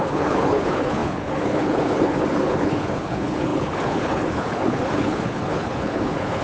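Steady rush of water from a moving boat's wake, with wind buffeting the microphone and a low, steady hum from the boat underneath.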